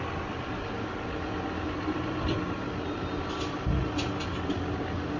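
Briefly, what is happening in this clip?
John Deere loader tractor's diesel engine running while it carries round hay bales on a bale grapple and sets one into a feeder.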